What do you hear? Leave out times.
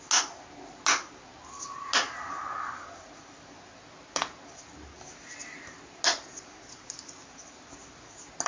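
Silicone pop-it fidget toy having its bubbles pressed through one at a time by a finger, each giving a short sharp pop. About seven pops at uneven intervals.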